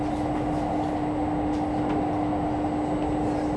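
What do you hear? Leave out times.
Echigo Tokimeki Resort sightseeing train heard from inside the passenger car while running.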